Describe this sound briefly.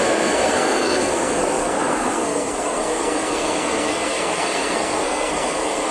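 A passenger train running past on the track.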